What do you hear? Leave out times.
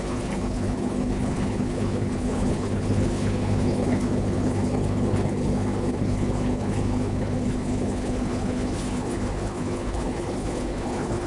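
Aquarium pump humming steadily, with water trickling and bubbling in the tank.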